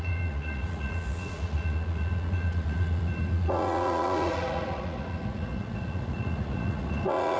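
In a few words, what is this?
freight train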